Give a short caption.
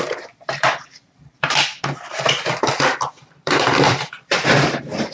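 A cardboard hobby box of hockey trading cards being opened and a foil card pack ripped and crinkled, with cards and wrapper handled, in quick irregular crackles and rustles.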